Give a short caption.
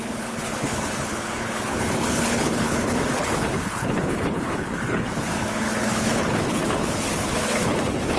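Ford Explorer's engine revving hard and holding high revs as the SUV churns through deep mud.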